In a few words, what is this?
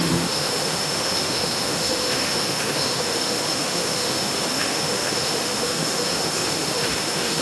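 insect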